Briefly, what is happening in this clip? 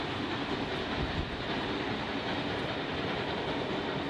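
Steam locomotive 3801's passenger train running past, its wheels clicking over the rail joints.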